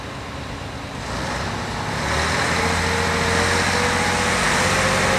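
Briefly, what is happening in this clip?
VT 627 single-car diesel railcar pulling away.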